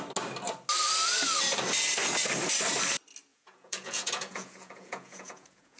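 Cordless drill running steadily for about two seconds, starting and stopping abruptly, its motor whine wavering up in pitch. Clicks and taps of parts being handled come before and after it.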